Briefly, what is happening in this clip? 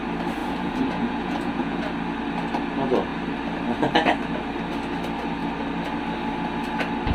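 A few light clicks and knocks from a plastic car armrest console box being handled and opened, over a steady electrical hum.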